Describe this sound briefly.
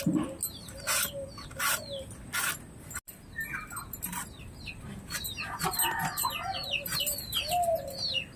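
A potato being peeled against a bonti, a curved blade fixed upright on a wooden base.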